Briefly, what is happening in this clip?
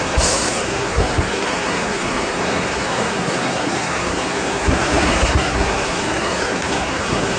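Shallow mountain stream running over stones, a steady rush of water.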